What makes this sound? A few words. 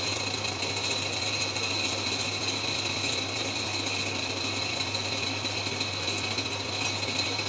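electric motor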